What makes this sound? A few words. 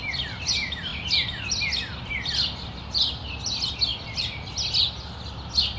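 birds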